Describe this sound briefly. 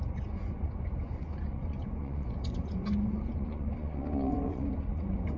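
Steady low rumble of a car's cabin with its engine running.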